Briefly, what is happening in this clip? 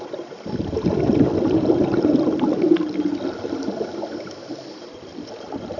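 Scuba divers breathing out through their regulators underwater.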